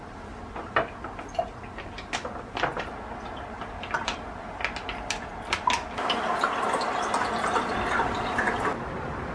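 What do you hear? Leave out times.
Orange juice squeezed from a plastic pouch into a glass.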